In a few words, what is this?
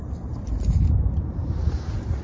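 wind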